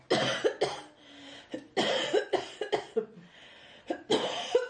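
A woman coughing loudly in three fits, each of several quick coughs, about two seconds apart.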